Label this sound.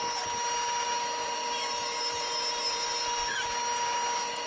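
table saw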